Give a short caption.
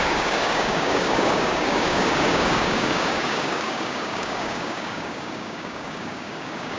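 Sea surf washing over rocks.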